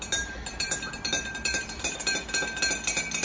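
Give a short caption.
Metal teaspoon clinking rapidly and repeatedly against the inside of a glass tumbler while stirring water and oil, the glass ringing under the strikes.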